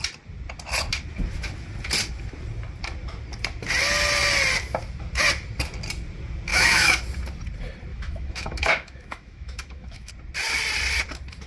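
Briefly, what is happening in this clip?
Steel bolts clinking and tapping against the aluminium valve body of a CVT transmission as they are set in by hand.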